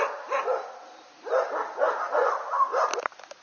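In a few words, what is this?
puppy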